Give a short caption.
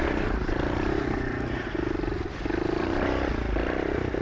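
Kawasaki KLX110 pit bike's small four-stroke single-cylinder engine running under way, heard from the rider's seat with wind noise, its note pulsing unevenly.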